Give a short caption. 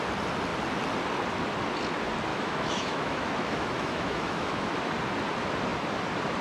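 Shallow, rocky mountain stream rushing steadily over stones through a riffle: an even, unbroken sound of running water.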